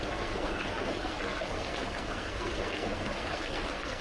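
Water in a small ditch-like stream running and trickling steadily.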